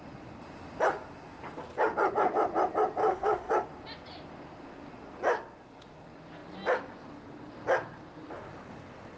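A dog barking: one bark, then a quick run of about nine barks, then three more single barks a second or so apart.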